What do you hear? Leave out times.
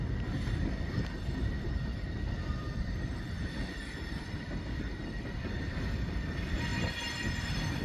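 Locomotive consist of Terminal Railroad units and Norfolk Southern SD70ACU diesels rolling over a steel trestle bridge, with a steady low rumble of engines and wheels on the steel structure.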